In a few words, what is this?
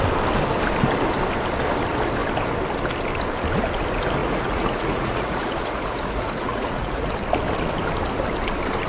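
ocean waves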